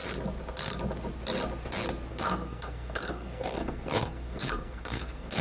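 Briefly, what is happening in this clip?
Socket ratchet wrench clicking as it turns counterclockwise to unscrew the sight glass retainer on a refrigerant charging manifold.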